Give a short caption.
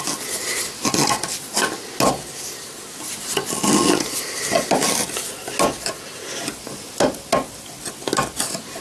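Metal tool prongs clicking, knocking and scraping against the nose plug of a WW1 German Dopp Zc/91 artillery shell fuse as it is worked at to unscrew it. There are irregular sharp clicks throughout.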